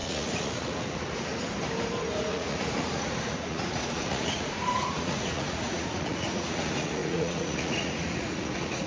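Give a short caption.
Long container freight train rolling steadily past, its wagon wheels running over the rails with a continuous clatter and short faint wheel squeals here and there.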